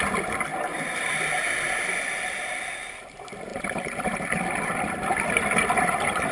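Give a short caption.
Scuba regulator breathing heard underwater.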